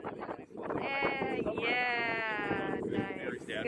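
A person's voice holding a long, wavering, bleat-like note for about two seconds, with wind rumbling on the microphone.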